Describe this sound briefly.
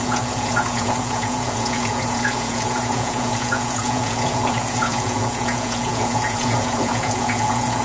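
Old washing machine filling with water: a steady rush of water into the tub over a constant low hum.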